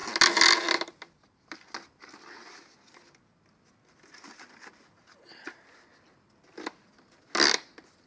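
Corrugated plastic vacuum-cleaner hose rubbing, scraping and knocking against the inside of a plastic bucket as it is coiled into a spiral. There is a loud rasp about a second long near the start, quieter scratching after it, and a short loud scrape near the end.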